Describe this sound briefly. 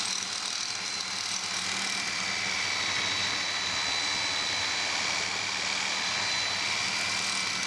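Porter-Cable reciprocating saw running steadily with a Diablo carbide-tooth blade sawing through a concrete block: a continuous motor whine over the grinding rasp of the blade in the masonry.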